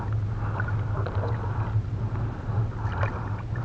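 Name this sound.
water splash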